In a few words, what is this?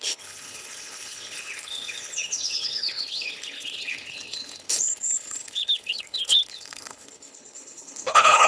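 pouring water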